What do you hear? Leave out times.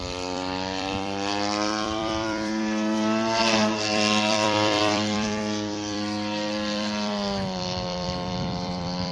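Radio-controlled model airplane's engine and propeller running steadily in flight, its pitch rising and falling as the plane flies past and turns.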